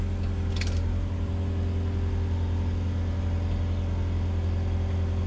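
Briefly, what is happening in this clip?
Diesel engine of a Volvo EWR150E wheeled excavator running steadily.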